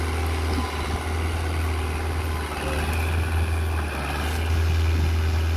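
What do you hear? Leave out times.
Mitsubishi BD2J small crawler bulldozer's diesel engine running steadily under load as it pushes soil with its blade.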